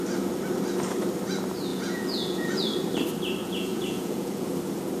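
A steady low hum. About one and a half seconds in comes a short run of about seven high chirps, stepping down in pitch and ending a couple of seconds later.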